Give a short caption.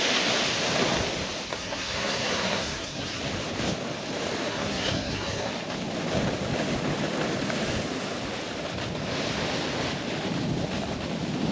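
Wind rushing over the microphone, with the hiss and scrape of snowboards carving through snow, swelling and easing with the turns.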